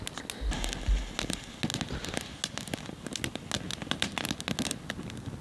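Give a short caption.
Wood campfire crackling, with many sharp pops and snaps.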